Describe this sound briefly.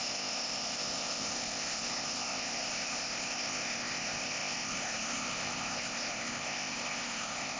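Freight train hauled by G22UB diesel-electric locomotives passing close by. The locomotives' diesel engines run loud and steady, and after they go past the freight wagons roll by on the rails.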